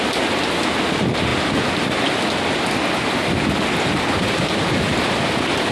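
Hurricane rain falling steadily onto wet pavement and ground, an even hiss of rain with a few brief low bumps.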